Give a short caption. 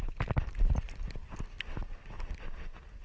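Knocks, bumps and rubbing from a GoPro Hero4 Silver strapped to a dog's chest, its stretchy elastic harness letting the camera swing and jostle as the dog moves.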